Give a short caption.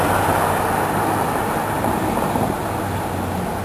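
Silence.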